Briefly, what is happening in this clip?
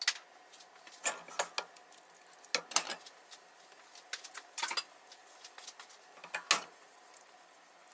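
Cookware clattering: irregular sharp knocks and clinks of utensils against metal pots and pans, over a steady faint hum.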